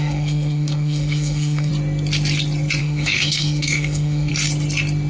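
A lemon squeezed by hand over raw chicken in a steel bowl: a cluster of faint squelches and drips about halfway through, over a steady low hum.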